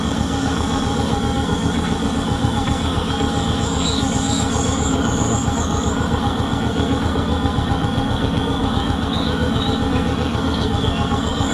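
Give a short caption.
Vehicle engine idling steadily.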